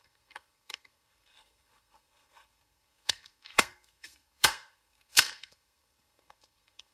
Sound effects > Objects / House appliances
Stapler stapling papers together